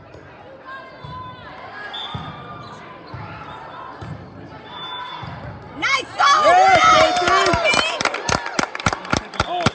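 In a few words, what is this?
cheering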